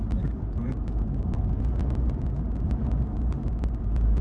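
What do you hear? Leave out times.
Cabin noise of a Toyota Hilux driving along a country road.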